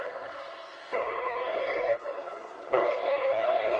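Narrow-gauge steam locomotive's whistle blowing two long blasts, each about a second, with a short gap between them in which a fainter tone lingers.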